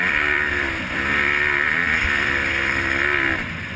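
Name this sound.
dirt bike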